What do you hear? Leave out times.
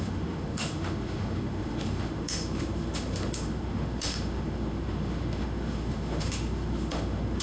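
Close-up eating sounds: scattered sharp clicks and smacks from chewing a scone, and a small metal spoon tapping against the dishes and a cream cheese tub, over a low steady hum.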